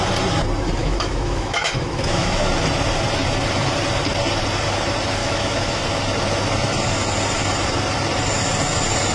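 Metal lathe running, its chuck spinning with a steady hum, with a few sharp knocks about one and a half seconds in. The cutting tool then turns a metal part, and a thin high whine comes and goes near the end.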